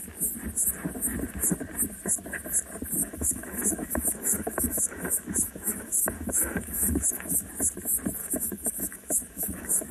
Utena, Lithuania, Kloviniai lake underwater
Hydrophone recording in Kloviniai lake. And soon there will be another landscape because our city council decided to drain the water in the lake for the reason of dam repair...
21 June 2021, 20:30